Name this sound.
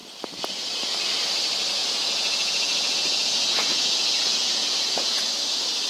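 cicada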